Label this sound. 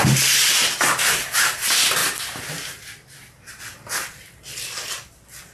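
rubbing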